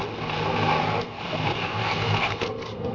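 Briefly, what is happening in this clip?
Metal slotted spatula scraping and stirring button mushrooms and onions frying in oil in a steel kadai, the sizzling swelling and dipping with each uneven stroke.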